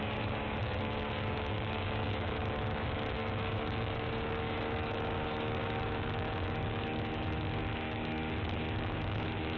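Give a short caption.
Onboard sound of a Swift DB4 Toyota Atlantic race car's 1.6-litre four-cylinder Toyota engine held at steady high revs under full throttle, its pitch creeping slowly upward, with wind and road noise.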